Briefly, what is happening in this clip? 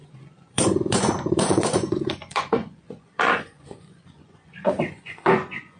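A hand hammer strikes a steel punch and the cowhide on a wooden workbench.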